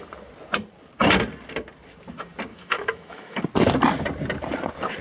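Irregular metal clanks, knocks and scrapes from a steel jack stand and floor jack being handled and set in place on gravel. The loudest knock comes about a second in, and a cluster of smaller clatters follows around four seconds.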